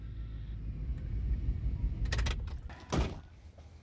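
Jeep Grand Cherokee WJ's driver door opening: a quick run of latch clicks, then one loud thunk about a second later.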